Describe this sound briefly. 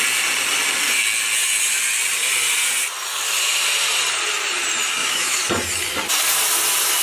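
Electric arc welding on steel plate.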